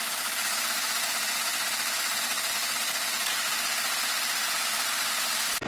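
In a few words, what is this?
lathe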